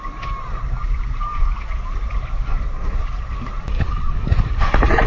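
Wooden paddle stirring the water as a round basket boat is paddled, over a low rumble of wind on the microphone. About four and a half seconds in comes a quick run of sharp knocks and splashes.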